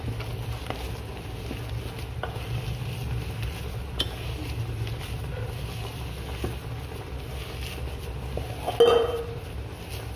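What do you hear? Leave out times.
Rice-flour dough being kneaded by hand in a stainless steel bowl: soft rubbing and squishing.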